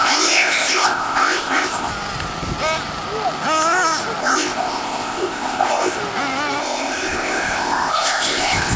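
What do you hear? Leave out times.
Nitro RC buggy's small two-stroke glow engine revving up and down over and over as it is driven hard, its pitch rising and falling quickly.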